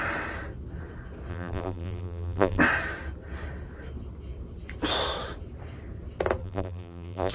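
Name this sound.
breathing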